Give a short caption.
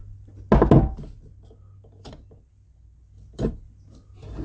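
Metal air-rifle parts handled on a workbench.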